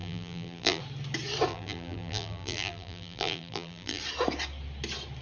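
Metal spatula stirring mustard greens and lentils in a metal kadai, scraping and knocking against the pan at an uneven pace of about one or two strokes a second, with a light frying sizzle. A low steady hum runs underneath.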